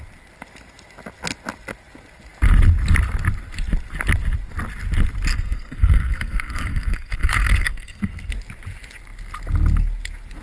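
Underwater handling noise from a camera beside a speargun while a diver works at a snagged fishing net: a muffled low rumble of moving water against the housing, with many sharp clicks and knocks. The rumble comes in loud about two and a half seconds in, swells again near the end, then fades and cuts off.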